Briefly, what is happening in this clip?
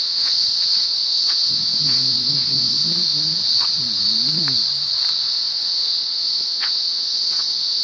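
A dense insect chorus.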